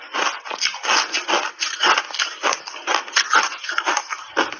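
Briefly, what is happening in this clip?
Close-miked crunching and chewing of a frozen berry ice bar.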